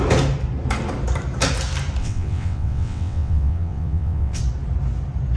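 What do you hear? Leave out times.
A vanity drawer being slid and handled.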